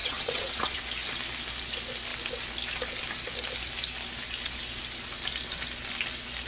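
Pork belly (imported frozen samgyeopsal) sizzling on a tabletop grill pan: a steady frying hiss dotted with small crackling pops of spattering fat.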